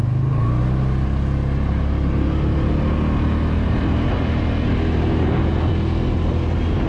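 Side-by-side UTV's engine running as the machine drives along, heard from inside its open cab. The engine note shifts about half a second in and then climbs slowly.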